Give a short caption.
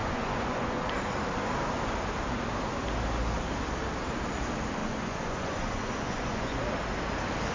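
Steady road traffic noise from a busy city street.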